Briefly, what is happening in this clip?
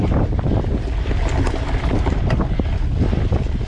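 Wind buffeting the microphone of a camera riding on a mountain bike at race speed, over the steady rumble of the tyres on a sandy forest trail. Frequent knocks and rattles come from the bike over rough ground.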